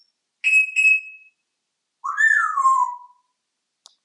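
African grey parrot whistling: two short, clear high notes about a second in, then a longer note that slides down in pitch.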